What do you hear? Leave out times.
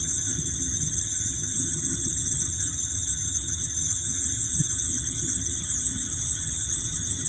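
Crickets and other night insects trilling in a steady, high-pitched chorus.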